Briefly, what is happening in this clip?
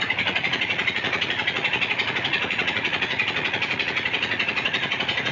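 Rice milling machine running steadily, a loud, unbroken machine noise with a steady hum beneath it as grain passes through and husk and dust spray from its outlet.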